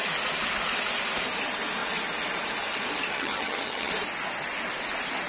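Shallow river running down an eroded earth channel: a steady, even rush of water.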